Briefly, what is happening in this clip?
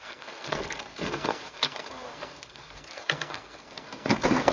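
Heavy packed snow crunching and scraping as it is pushed off an excavator's cab roof, along with the clambering of someone working up on the machine. It comes in irregular bursts.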